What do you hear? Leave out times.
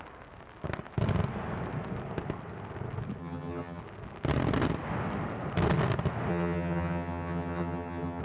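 Daytime aerial fireworks.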